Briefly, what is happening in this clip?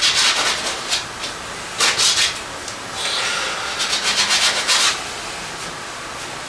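Bristle brush scrubbing oil paint onto a canvas in several runs of short, rapid strokes, with pauses between the runs.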